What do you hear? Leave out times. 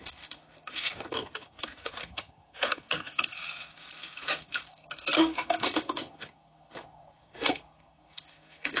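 Plastic toy containers clicking and tapping as they are handled and opened, with sprinkles and glitter shaken out of them pattering onto slime in a plastic bowl: scattered short clicks.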